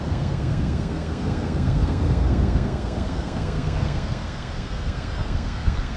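Wind buffeting the microphone of a chest-mounted camera on a moving electric wheelchair: a steady low rumble, with the chair's drive and tyres on the tarmac path mixed in.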